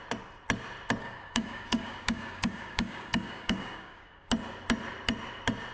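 Steel hammer striking the front-axle hub of a Fendt 724 tractor, about three sharp blows a second with a brief pause about four seconds in; the metal rings after each blow. The hub is being knocked to work it loose.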